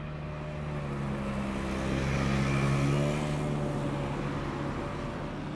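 A motor hum with a steady pitch that swells to a peak about two and a half seconds in and then fades, like a vehicle passing by.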